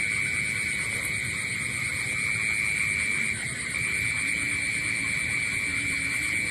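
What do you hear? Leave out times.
Steady night chorus of frogs calling over a rain-flooded grassy field.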